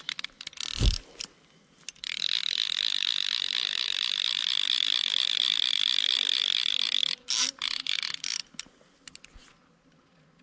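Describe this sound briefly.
Fly reel's clicking drag running in two long spells as a hooked brown trout pulls line off the reel.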